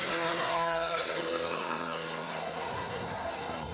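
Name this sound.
model airplane engine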